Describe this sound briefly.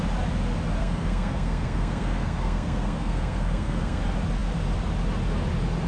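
Speedboat's engines running steadily at speed, mixed with the rush of the wake and wind buffeting the microphone on the open stern deck.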